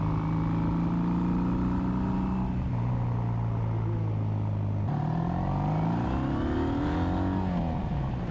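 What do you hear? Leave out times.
Kawasaki W800 parallel-twin engine breathing through stainless headers and reverse-cone megaphone mufflers, accelerating through the gears.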